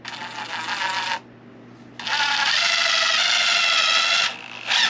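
Cordless drill, a Milwaukee M12 hammer drill, boring pilot holes into a 2x4 frame piece, run gently. A short run of about a second is followed by a longer, louder run of a little over two seconds, then a brief burst of noise near the end.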